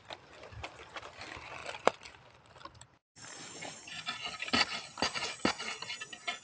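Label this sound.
digging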